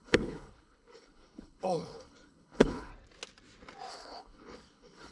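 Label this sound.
axe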